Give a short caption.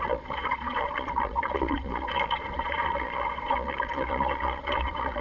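Water lapping and slapping against a small sailing dinghy's hull as it sails, with a steady low wind rumble on the microphone and scattered small knocks and clicks throughout.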